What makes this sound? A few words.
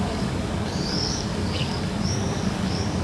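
bird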